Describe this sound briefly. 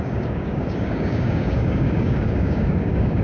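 Steady low rumble of ocean surf breaking on a sandy beach.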